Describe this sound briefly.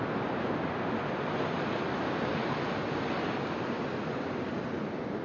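Waves breaking on a sandy shore and washing up the beach as foam: a steady rush of surf.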